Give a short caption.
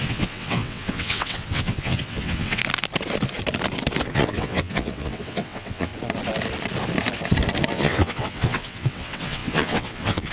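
Aluminum foil crinkling and crackling close to the microphone as a hand squeezes and handles the foil wrapped around the mic cable, a makeshift shield against interference noise. The crackle is dense and irregular throughout.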